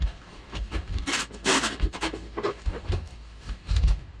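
Irregular clicks and soft knocks of a computer keyboard and mouse as values are typed and points picked, with a brief hissy rush about one and a half seconds in.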